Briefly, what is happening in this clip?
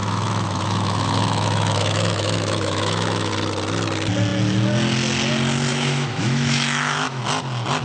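Mega mud truck's big engine revving hard, its pitch climbing and dropping again and again under full-throttle runs, with abrupt throttle lifts in between.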